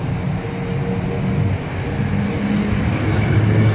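Electric locomotive of a TLK passenger train pulling away from the station: a steady low electric hum and rumble that grows steadily louder as it accelerates toward the listener, with a higher whine joining about three seconds in.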